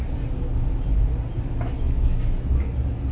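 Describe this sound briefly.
Diesel railcar heard from inside the cabin, its engine and running gear rumbling low and steadily as it rolls slowly into the station.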